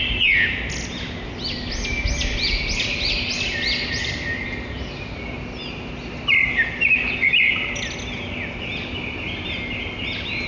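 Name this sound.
bird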